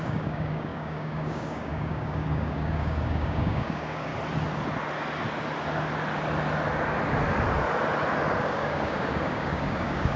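Airfield engine noise: a steady low hum under a rushing noise that swells and fades about two-thirds of the way through.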